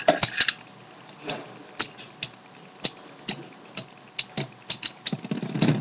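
Lightning L-Drago and Storm Pegasus Beyblade Metal Fusion tops spinning and clashing in a plastic stadium: a long run of sharp, irregular metallic clicks and clacks, loudest in the first second, over a faint whir.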